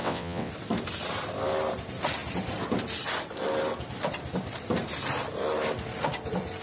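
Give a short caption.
Vertical tea bag packing machine running: a loud, continuous mechanical clatter of repeated knocks and clicks.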